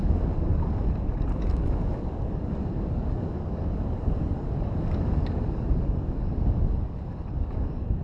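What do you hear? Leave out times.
Wind buffeting an action camera's microphone while a mountain bike rolls down a dirt fire road, with steady tyre rumble and scattered clicks and knocks from the bike over bumps.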